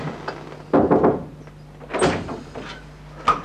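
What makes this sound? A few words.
knocks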